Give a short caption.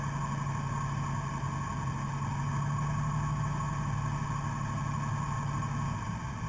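A Cessna's single piston engine and propeller droning steadily, heard from inside the cockpit.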